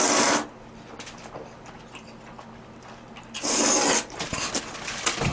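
A person slurping jajangmyeon (black-bean-sauce noodles) twice, loud sucking hisses about three and a half seconds apart, with small wet chewing clicks between.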